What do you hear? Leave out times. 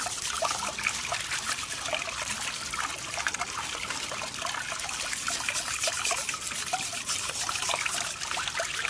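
Tap water running in a steady stream from a pipe into a metal basin full of water.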